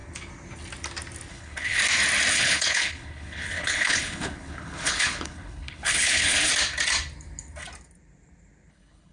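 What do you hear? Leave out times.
A window shade being opened by hand.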